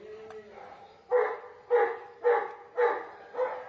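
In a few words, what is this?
dog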